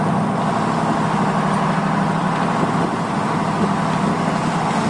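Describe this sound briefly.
Steady drone of a vehicle cruising at highway speed, engine and road noise heard from inside the cab.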